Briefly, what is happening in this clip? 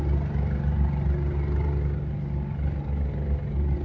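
A ship's engine running with a steady low drone.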